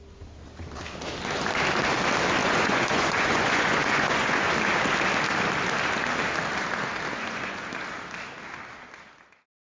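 Audience applauding. The last held note of the singing fades, the clapping builds about half a second in and keeps up steadily, then thins and stops near the end.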